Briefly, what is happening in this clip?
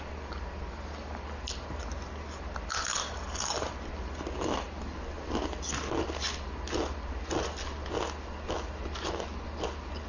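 Close-miked crunching of Uncle Chips potato chips.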